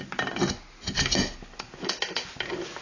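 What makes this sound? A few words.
metal parts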